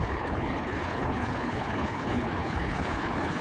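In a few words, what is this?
vehicle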